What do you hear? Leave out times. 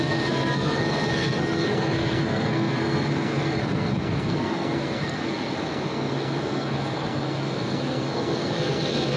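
Airbus A320-232's twin IAE V2500 turbofan engines running near idle with a steady whine and hum.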